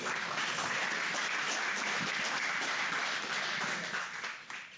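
Congregation applauding, a steady patter of many hands clapping that fades out near the end.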